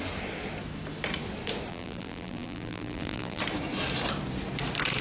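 Cleaver blade pressing down through a slab of firm maple toffee on parchment paper: a few faint sharp clicks, then a crinkling rustle of the parchment in the last couple of seconds.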